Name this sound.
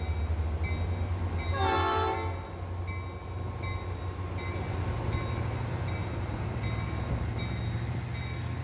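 diesel train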